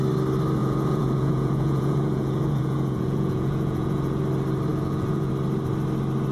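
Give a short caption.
Light helicopter's engine and rotors running steadily, heard from inside the cabin as it lifts off and climbs away.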